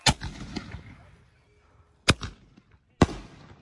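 Aerial firework shells, a 6-inch and a 5-inch, fired from mortar tubes: three sharp bangs, the second about two seconds after the first and the third a second later, each trailed by smaller pops and an echoing tail.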